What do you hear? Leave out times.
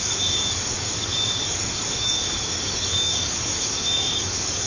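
Chorus of wild insects: a steady, high-pitched hiss, with a thinner shrill trill beneath it that pulses on and off.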